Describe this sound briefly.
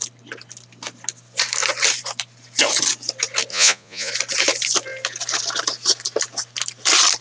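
Plastic shrink wrap being torn off sealed trading-card boxes and crumpled.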